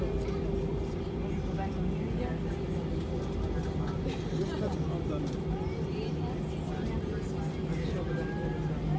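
Cabin noise inside an Airbus A320 taxiing after landing: the steady hum of its IAE V2500 engines and airframe, with a low drone and a higher steady tone that fades near the end.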